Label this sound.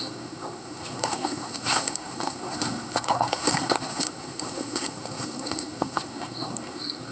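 rustling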